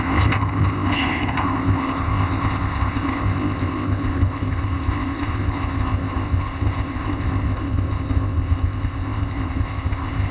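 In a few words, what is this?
wind noise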